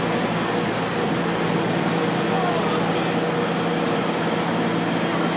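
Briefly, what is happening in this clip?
Olive oil mill machinery running: a steady electric-motor hum with a whine.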